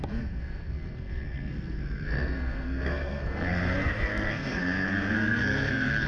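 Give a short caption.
Motocross bike engine heard on board while ridden hard on a dirt track, its revs rising and falling again and again as the rider throttles on and off and shifts gears.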